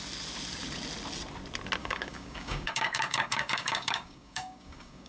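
Powder poured from a stick sachet into a glass of water with a soft hiss, then a stirrer clinking rapidly against the inside of the glass as the drink is mixed. It ends with a single ringing tap on the glass.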